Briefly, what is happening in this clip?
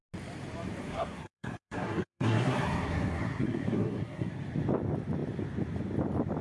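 Street traffic and running vehicle engines at a roadside, with people's voices mixed in.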